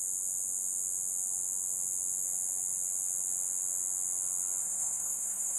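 An insect's continuous, steady, high-pitched buzzing call, which the listener takes for a lone cicada singing unusually early in spring.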